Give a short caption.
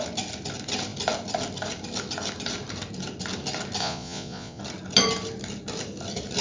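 Metal wire whisk beating eggs in a glass bowl, its wires clicking against the glass. It starts with a few scattered strokes.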